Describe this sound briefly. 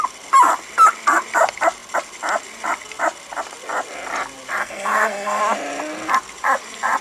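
A litter of nine-day-old Border Collie puppies squeaking and whimpering.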